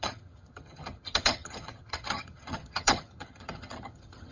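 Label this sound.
deburring tool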